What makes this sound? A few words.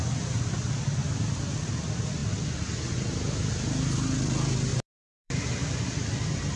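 rumble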